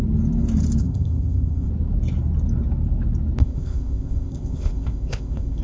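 A person chewing waffle fries with the mouth closed: soft, irregular small clicks and crunches over a steady low rumble.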